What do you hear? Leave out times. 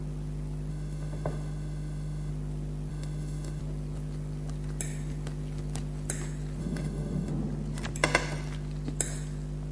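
Fork and spoon clinking and tapping on plates and a glass as someone eats, a dozen or so scattered sharp clinks over a steady low hum.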